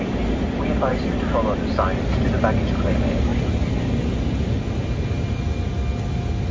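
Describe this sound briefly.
Steady low rumble of engine and airflow noise heard inside the cabin of an Embraer E190 airliner during landing and the rollout down the runway.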